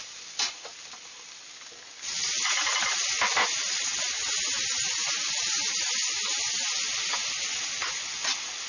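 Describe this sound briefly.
Food sizzling in a hot metal wok while a metal spatula scrapes and knocks against it in quick strokes.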